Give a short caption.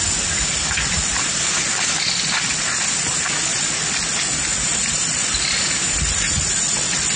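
Wild birds calling.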